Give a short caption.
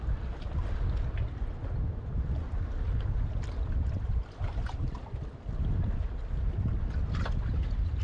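Gusting wind buffeting the microphone, a heavy, uneven rumble, over small waves lapping against rocks.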